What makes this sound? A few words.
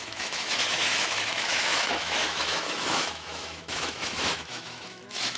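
tissue paper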